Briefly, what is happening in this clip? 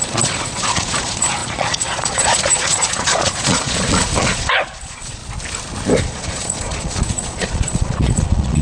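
A group of dogs playing rough together, paws scuffling through dry leaves and gravel, with short barks.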